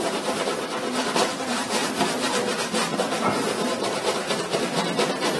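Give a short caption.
Badger-hair shaving brush scrubbing shaving lather on a face: a faint, steady scratchy swishing of the bristles.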